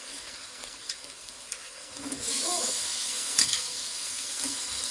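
Chicken pieces marinated in lemon juice and salt going into hot oil in a kadai with fried onions and ginger-garlic paste. The sizzling jumps louder about two seconds in and keeps on steadily. A few sharp knocks of a utensil against the pan come through.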